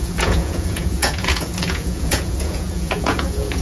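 Busy street ambience: irregular sharp clicks and clatters, about one every half second, over a steady low hum.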